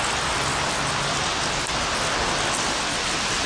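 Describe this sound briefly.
Steady hiss of light rain mixed with a low hum of distant traffic, slowly growing louder.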